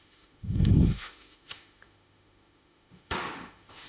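A glossy magazine page being turned: a short paper rustle about three seconds in, after a dull low thump about a second in that is the loudest sound.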